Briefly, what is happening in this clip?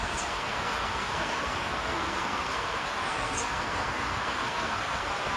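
Steady rush of flowing river water.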